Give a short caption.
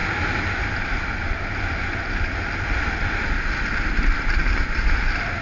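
Skis sliding and scraping over packed snow at speed.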